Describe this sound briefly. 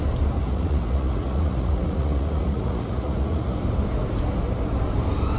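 Emergency vehicle siren wailing.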